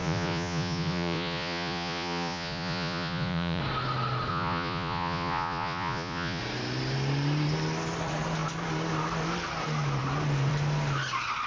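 Race car engine heard from inside the cabin, its revs climbing and dropping repeatedly with gear changes and corners, over loud road noise. Tyres squeal through the corners, most clearly around the middle and near the end.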